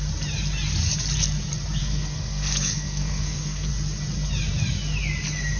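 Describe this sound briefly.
A steady low mechanical hum, like an engine idling nearby, with scattered light clicks and faint distant voices over it.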